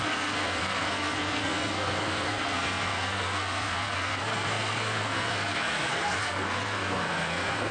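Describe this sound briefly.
Diesel engines of heavy logging machines, a knuckleboom log loader and a wheeled grapple skidder, running with a steady low drone.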